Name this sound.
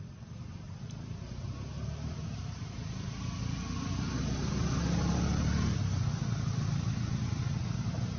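vehicle engine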